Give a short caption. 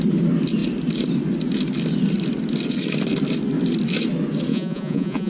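Crackling, scraping handling noise of an appliance's power cord and earth wire being coiled by hand, with scattered clicks over a steady low background noise.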